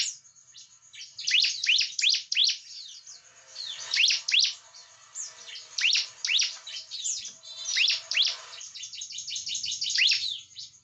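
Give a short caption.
Bar-winged prinia (ciblek) singing.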